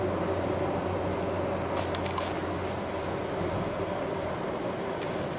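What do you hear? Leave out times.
Steady road and engine noise of a car cruising on a motorway, heard inside the cabin, with a few brief clicks scattered through it.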